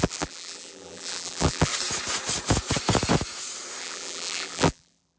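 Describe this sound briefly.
Compressed-air blow gun with a long extension nozzle blasting air over a scuffed, rusty steel frame crossmember to clear off the dust and corroded flakes.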